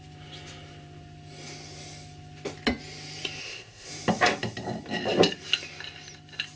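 Metal parts handled on a steel-topped workbench: a sharp click just before two and a half seconds in, then a short run of clattering and scraping as the lathe's threaded cross-slide leadscrew is picked up and handled, with a few lighter clicks after.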